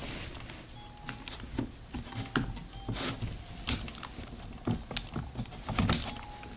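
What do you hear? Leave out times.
Irregular clicks, clacks and knocks of hard plastic and metal parts as a Ryobi cordless oscillating multi-tool's blade and head are handled and fitted, with parts set down on a table. The tool's motor does not run.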